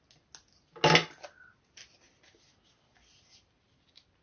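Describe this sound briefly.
Paper and tape being handled in card-making: scattered small rustles and clicks.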